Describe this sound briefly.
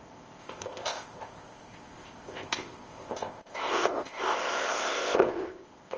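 Electric screwdriver driving machine screws into a metal casing in several short runs, each with a whine that rises as the motor spins up. Small clicks of screws being handled come between the runs.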